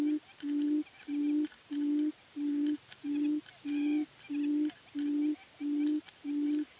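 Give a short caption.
Barred buttonquail's booming call.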